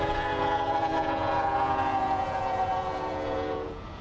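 Union Pacific freight locomotive's air horn sounding a long multi-note chord over the low rumble of the passing train. The chord dips slightly in pitch as the locomotive passes and fades near the end.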